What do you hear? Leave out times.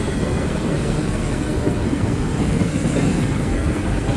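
Double-stack container train's well cars rolling past at close range: a steady rumble and rattle of steel wheels on the rails.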